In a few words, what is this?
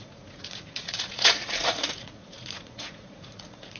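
card pack wrapper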